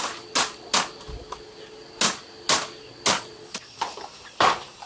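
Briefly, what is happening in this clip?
A string of sharp knocks at uneven intervals, about eight strong ones, from hand work on a woven bamboo wall panel and its bamboo pole frame.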